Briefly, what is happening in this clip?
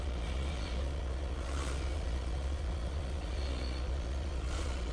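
Steady low hum of room noise, with faint light clicks and soft rustles as a 7-segment LED display and its small circuit board are handled and fitted together.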